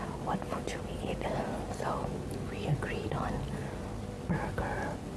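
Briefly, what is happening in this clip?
A woman whispering softly throughout, with a few short, sharp clicks scattered through it.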